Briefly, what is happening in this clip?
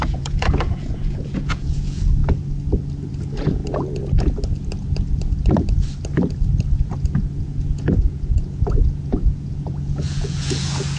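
Small fishing boat at rest on the water: a steady low hum with scattered small knocks and taps on the hull and gear.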